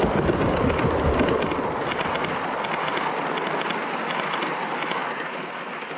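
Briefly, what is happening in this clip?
Gauge 1 model train, a steam locomotive hauling coaches, passing close by: a steady rush of running noise with fine rapid clicking of wheels on the track.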